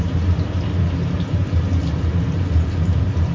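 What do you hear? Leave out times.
Chhena koftas deep-frying in oil in a steel kadai over low to medium heat.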